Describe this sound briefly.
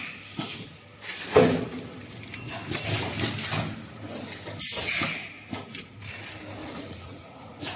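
Automatic chocolate lollipop blister packaging machine running.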